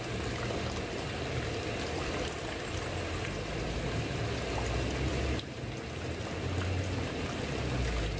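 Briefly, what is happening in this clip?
Heavy rain falling steadily and pouring off a roof edge in a continuous wash.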